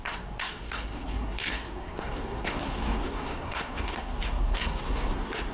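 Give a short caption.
A deck of tarot cards being shuffled by hand, making a run of irregular soft clicks and slaps as the cards fall together.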